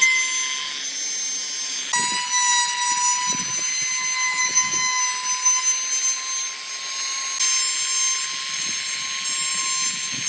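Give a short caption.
Handheld trim router running with a steady high whine as its bit cuts shallow recesses into a pine board.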